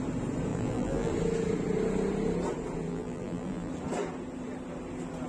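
Street traffic: a motor vehicle's engine running close by, with a steady drone for about two seconds near the start. Two short clicks come later.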